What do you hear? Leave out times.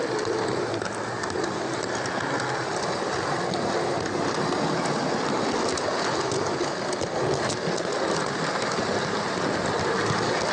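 OO gauge model train running along the track, its wheels rattling and clicking over the rail joints, heard close up from on board the train.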